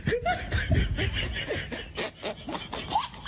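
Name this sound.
laughter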